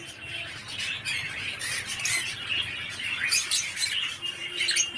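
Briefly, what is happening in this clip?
A colony of African lovebirds, Fischer's and masked lovebirds, chattering with many short shrill chirps and squawks.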